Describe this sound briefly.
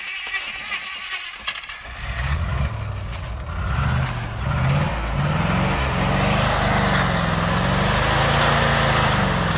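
Heavily loaded logging truck's engine labouring through mud.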